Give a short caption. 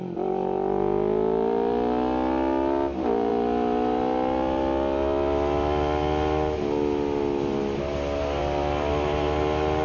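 Honda CBR250RR's parallel-twin engine through an aftermarket R9 GP SS exhaust, under way: it revs up and shifts up through the gears, with a short dip in pitch at each change.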